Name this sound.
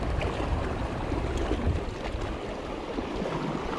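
waves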